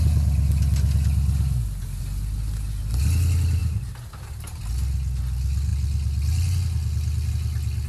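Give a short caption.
Engine of a homemade tube-frame Warthog replica off-road buggy, revving up and easing off again and again as it drives through tall grass and brush.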